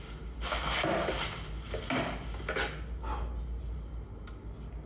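Plastic bubble wrap rustling as a rifle barrel is pulled out of it. A sharp clack of hard parts knocking together comes about two seconds in, with a few lighter knocks after it, then quieter handling.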